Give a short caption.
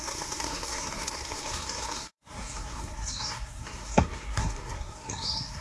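Vegetable broth simmering in a wok.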